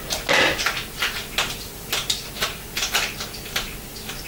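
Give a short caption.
Metal teaspoons clinking.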